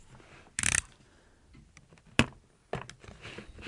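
Hands prying the lid off a cylindrical cardboard speaker box: a short scrape about a second in, then a sharp click and a few lighter ticks as the lid works loose.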